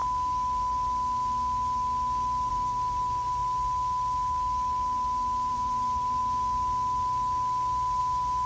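Steady 1 kHz line-up test tone, the reference tone that goes with television colour bars, held unbroken at one pitch over a low rumble and faint hiss.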